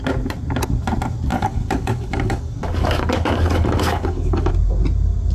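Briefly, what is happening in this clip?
Irregular light clicks, taps and rustles of hands handling the plastic base of an electric stand fan.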